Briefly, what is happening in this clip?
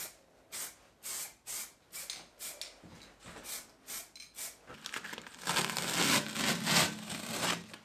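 Adhesive tape pulled off the roll in four loud rips, each falling in pitch.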